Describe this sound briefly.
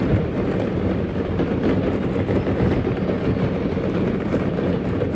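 Fireworks going off all at once in a burning pyrotechnics warehouse: a steady, dense crackle of many pops and bangs over a low rumble, heard from inside a car.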